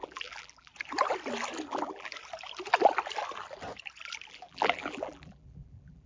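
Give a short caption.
Paddle strokes through calm lake water from an inflatable packraft.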